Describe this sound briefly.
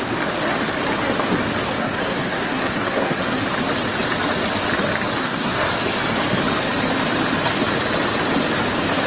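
Steady rain falling on wet paving and other outdoor surfaces.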